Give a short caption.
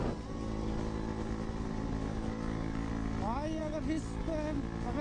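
Bajaj Pulsar NS200 single-cylinder engine heard from the rider's position under hard riding.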